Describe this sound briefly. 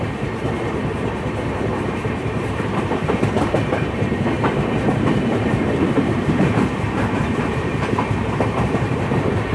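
Sarnath Express passenger train running along the rails, heard from aboard the moving coach: a steady rumble of wheels with clickety-clack over the rail joints, growing a little louder through the stretch.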